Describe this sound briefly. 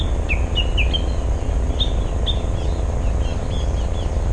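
Small songbirds, plausibly the Japanese tits of the nest box, calling over a steady low rumble.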